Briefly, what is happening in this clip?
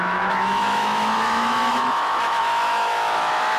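Two-seater race car's engine accelerating hard.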